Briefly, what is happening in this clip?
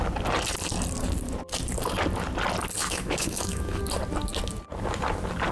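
Close-miked eating sounds: spicy instant noodles slurped in, along with crisp crunching and chewing of a breaded fried shrimp.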